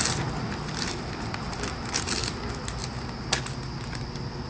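Plastic bag of bird feed crinkling and rustling in a few short bursts as it is handled, with a click about three and a half seconds in.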